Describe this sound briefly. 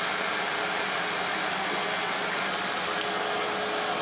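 Hoover WindTunnel self-propelled bagless upright vacuum cleaner (model U6630) running steadily as it is pushed over carpet.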